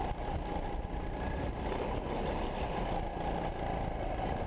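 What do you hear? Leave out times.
Go-kart engine running at race speed, its pitch climbing several times as the kart accelerates out of the corners, over a steady low rumble.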